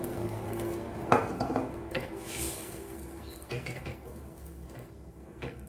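Small metal frying pan clinking and knocking against a gas-stove grate, a few sharp clicks with the loudest about a second in.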